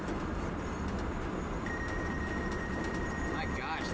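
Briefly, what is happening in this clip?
Wind rushing over the microphone and road noise from a pickup truck driving, heard from its open bed.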